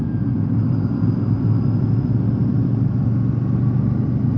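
Royal Enfield Super Meteor 650's 648 cc parallel-twin engine running steadily while the bike is ridden at a constant pace, mixed with wind and road noise on the rider's microphone.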